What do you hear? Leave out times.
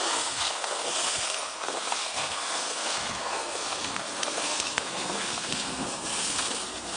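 Tall grass swishing steadily as someone walks through it, in repeated surges with each stride.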